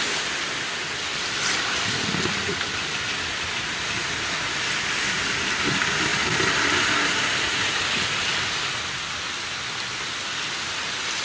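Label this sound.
waves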